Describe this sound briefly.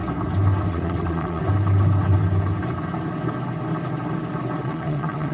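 Steady mechanical whir and hum.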